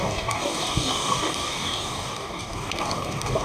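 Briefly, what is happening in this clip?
Steady muffled underwater noise, a watery hiss with a few faint clicks.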